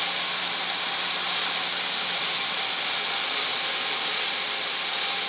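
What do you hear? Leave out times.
Vertical centrifugal water pumps and their electric motors running together.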